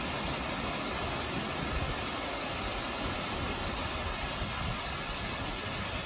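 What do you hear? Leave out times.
Steady rush of water pouring over a small weir in a stream.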